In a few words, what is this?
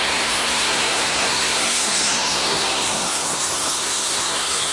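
steam train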